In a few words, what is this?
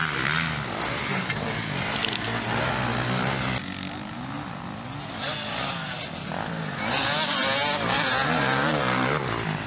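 motorcycle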